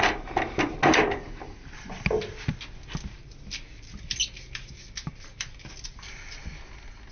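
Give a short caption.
Wine being handled and tasted from glasses: liquid pouring, dripping and sipping, with small knocks of glass and bottle, as scattered short sounds over a quiet cellar, a few of them louder.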